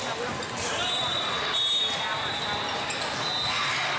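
Busy indoor volleyball hall: volleyballs being struck and bouncing, with players' and spectators' voices echoing around the hall. Several high, shrill held tones come and go throughout.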